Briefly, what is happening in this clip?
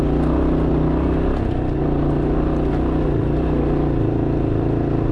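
Motorcycle engine running at fairly steady revs while the bike is ridden along a dirt trail.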